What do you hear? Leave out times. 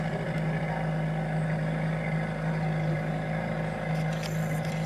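Yamaha 30 hp outboard motor running steadily at constant speed, an even low-pitched hum that does not change in pitch or loudness.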